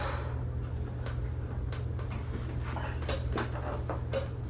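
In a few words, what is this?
breathing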